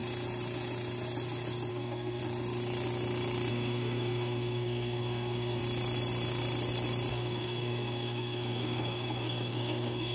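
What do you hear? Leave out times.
Milwaukee 6236 Portaband band saw running steadily, its blade passing through the widened throat slot of the stand plate without striking it.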